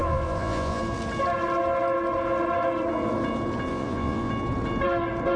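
A BNSF diesel locomotive's multi-chime air horn sounding long blasts as a chord of steady tones, with short breaks about one and a half seconds in and about five seconds in: the horn signal of a train approaching a grade crossing.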